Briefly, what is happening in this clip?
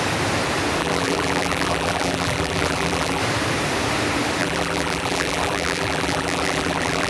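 Steady, even rushing of flowing water from an indoor water channel, unchanging throughout.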